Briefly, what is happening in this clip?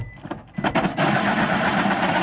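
Cordless drill running a hole saw through a fiberglass boat panel.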